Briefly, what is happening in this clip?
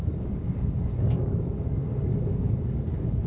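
Steady rumble of an Amtrak Cascades passenger train running along the track, heard from inside the coach: wheels on rails with a constant low hum and a few faint ticks.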